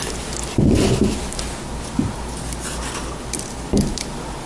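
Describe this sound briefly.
Soft handling noises from a canvas being turned and worked with white acrylic paint.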